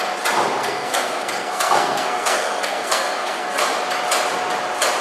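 Repeated sharp knocks, about two a second and slightly uneven, over a steady high tone.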